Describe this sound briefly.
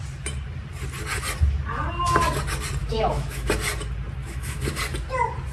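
Chef's knife slicing raw beef on a wooden cutting board.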